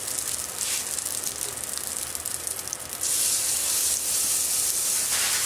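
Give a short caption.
Ground beef sizzling in hot oil in a Smithey cast-iron skillet.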